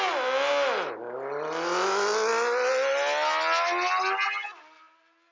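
An engine revving: two quick blips of the throttle, then a long, steadily rising rev as it pulls away, fading out about four and a half seconds in.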